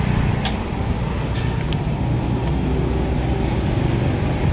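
Kubota ZL1-315 tractor's diesel engine idling steadily, a low even hum, with a single light click about half a second in.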